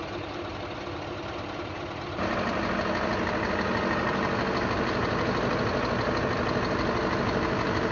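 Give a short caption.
Scania R tipper truck's diesel engine idling steadily.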